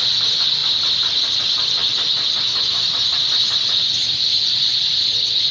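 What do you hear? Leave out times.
A large flock of sparrows chirping all at once in a dense, unbroken, high-pitched chorus, the evening roost chorus of birds gathering in a tree clump at dusk.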